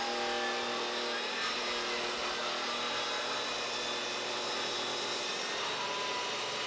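Bosch jobsite table saw running steadily, its motor giving a whine over a rushing noise, as a black-stained board is pushed along the fence through the blade.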